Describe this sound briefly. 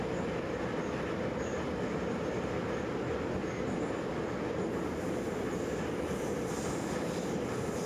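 An Ezh3 metro train running at speed between stations, heard from inside the car: a loud, steady rumble with a held humming tone.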